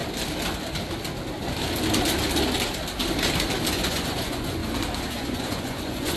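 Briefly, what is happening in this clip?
Domestic pigeons cooing in a loft, many birds overlapping in a continuous murmur of low coos.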